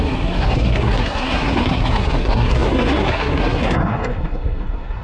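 Wind rushing over a helmet camera's microphone with tyre noise on dry dirt as a downhill mountain bike rides fast down the trail, a steady, loud rumbling hiss.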